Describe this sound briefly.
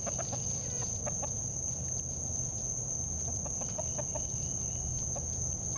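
A flock of chickens giving scattered soft clucks as they feed on black soldier fly larvae, over a loud, steady, high-pitched drone of insects.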